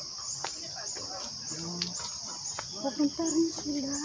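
Steady high-pitched insect chorus in forest, with a short chirp repeating about twice a second. A person's voice is heard briefly about two seconds in and again near the end.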